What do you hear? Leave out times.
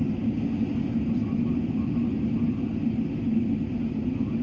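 Cabin noise of an Airbus airliner climbing after takeoff: a steady low engine and airflow rumble.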